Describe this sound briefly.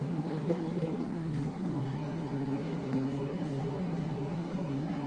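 Inside a KiHa 54 diesel railcar under way.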